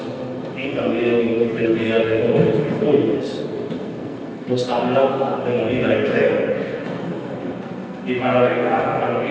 Catalpa Ave, Ridgewood, NY, USA - St. Matthias Church in Ridgewood, NY
Sunday Mass at St. Matthias Church in Ridgewood, NY.
Zoom h6
United States of America, November 2020